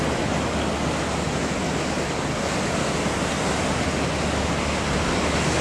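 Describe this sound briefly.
Steady rush of surf and breaking waves, with wind on the microphone.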